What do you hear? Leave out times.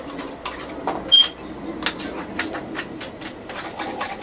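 A small wooden-bodied hand plane being handled and set: wood knocking and scraping on wood, with a few sharp metallic taps that ring.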